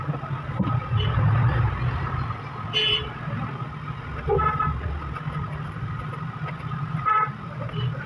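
Steady traffic rumble with short vehicle horn toots, the loudest about seven seconds in, and a sharp click about half a second in.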